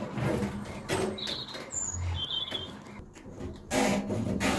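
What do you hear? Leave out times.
Handling noise: scattered clicks, rustles and light knocks as plastic cable ties, electrical cable and a clear reinforced plastic hose are handled and laid in place.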